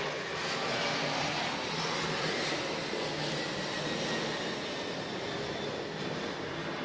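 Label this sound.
engine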